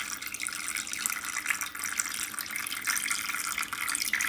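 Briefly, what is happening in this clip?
Water trickling and splashing from the spouts of a small handmade tabletop fountain into its pebble-lined basin, a steady light splashing with a faint steady hum underneath.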